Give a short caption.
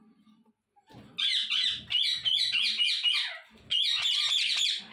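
Parrots calling in three bouts of rapid, raspy chattering notes, the loudest sound, with a few low knocks mixed in.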